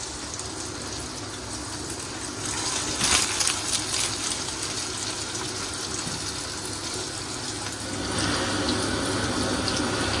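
Hot oil sizzling and bubbling in a frying pan as bamieh dough is piped into it, with a few light ticks a few seconds in and a fuller sizzle near the end.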